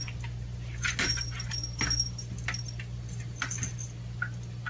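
Small bell on a cat's collar jingling in several short bursts as the cat paws at a closet door, with light taps of its paws against the door.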